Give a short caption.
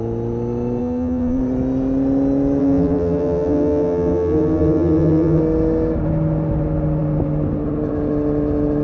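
2015 Kawasaki Z800's inline-four engine with an Akrapovic exhaust, heard on board while riding.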